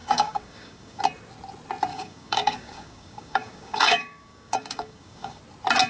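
Steel combination wrench clinking on a nut as it is tightened a bit at a time on a pull-start pulley bolted to a Briggs & Stratton opposed-twin engine. A string of irregular metal clinks, two louder ones in the second half.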